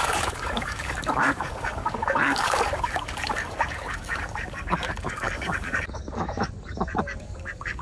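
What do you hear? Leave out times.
A flock of domestic ducks quacking.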